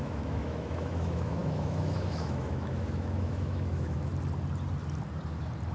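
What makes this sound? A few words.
wind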